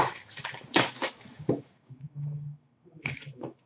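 Plastic shrink-wrap crinkling and tearing as a sealed trading-card box is unwrapped, loudest at the start in a few sharp crackling bursts. Near the end come a few light cardboard rustles and taps as the box is opened.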